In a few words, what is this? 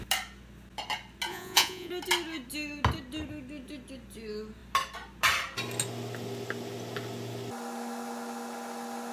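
dishes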